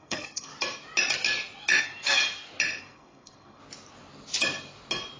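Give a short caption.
Metal spoon and fork clinking and scraping against a plate as the last of the food is gathered up, in three runs of quick clinks separated by short pauses.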